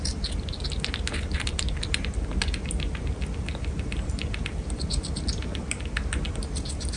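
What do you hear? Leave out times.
Baby squirrel chewing and nibbling a grape: faint, quick wet clicks in short clusters.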